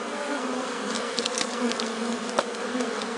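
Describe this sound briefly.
Honey bees buzzing at a hive entrance.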